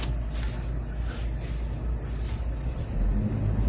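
Compressed air fed through a hose-and-gauge chuck into a motorcycle's rear tyre, heard as a steady low rumble. A louder hum comes in about three seconds in.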